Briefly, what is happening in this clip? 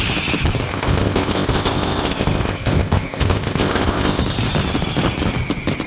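Fireworks going off without pause: dense, rapid bangs and crackles overlapping one another.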